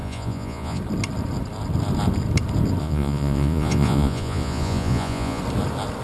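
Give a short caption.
Wind buffeting and road rumble picked up by a handlebar-mounted GoPro Hero 2 on a moving bicycle, a steady low rushing that swells and eases, with many small clicks and rattles through the handlebar mount.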